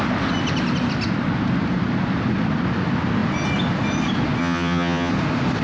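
Steady outdoor background rumble with a few faint bird chirps, a short twitter about half a second in and a run of about four chirps around three and a half seconds in.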